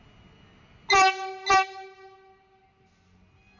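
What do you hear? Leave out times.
Train horn giving three short toots.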